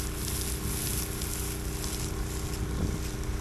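Honda WT40X trash pump's GX390 engine running steadily at a distance while it pumps pond water to the sprinkler, with wind buffeting the microphone.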